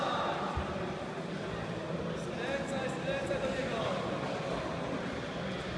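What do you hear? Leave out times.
Indistinct voices and chatter in a large sports hall.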